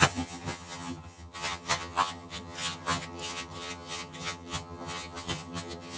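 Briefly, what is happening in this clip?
Packaged goods being handled and set into plastic storage bins and onto shelves: crinkling wrappers, taps and scrapes in quick succession.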